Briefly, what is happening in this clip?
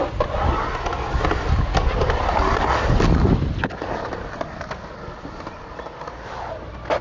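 Skateboard wheels rolling through a bowl, the rumble swelling and fading as the board carves, with a few sharp clacks of the board.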